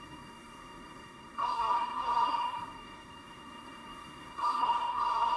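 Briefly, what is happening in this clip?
Telephone ringing in the British double-ring pattern.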